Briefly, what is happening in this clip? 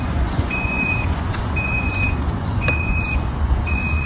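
Reverse-warning beeper of an Eleksa E-Rider electric mobility scooter sounding while it backs up.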